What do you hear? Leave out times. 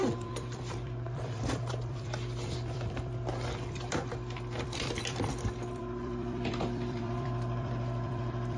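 Intertherm mobile home furnace's draft inducer motor running with a steady electrical hum.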